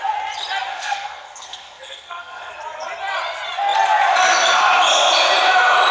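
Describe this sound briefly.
Live basketball game sound in a gym: the ball bouncing on the court amid players' and spectators' voices.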